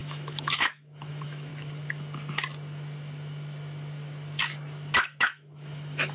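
A steady low mechanical hum with several sharp clicks and knocks over it, a cluster of them near the end.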